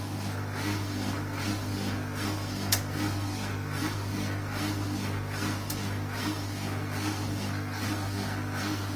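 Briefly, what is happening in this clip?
Beko BKY 2317 B front-loading washing machine running on its 30-degree short programme: a steady low hum with a fast, even pulse over it.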